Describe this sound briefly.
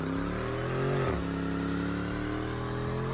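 Car engine revving hard during a burnout, its tyres spinning and squealing.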